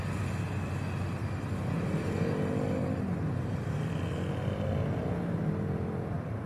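Several motorcycles running at low speed, their engine pitch rising and falling a few times as the riders throttle on and off while passing around the course.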